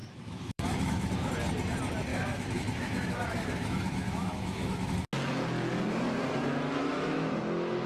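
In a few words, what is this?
car engine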